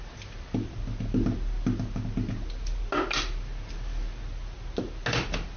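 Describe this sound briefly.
Wood-mounted rubber stamp being dabbed on a small ink pad and pressed onto paper on a tabletop.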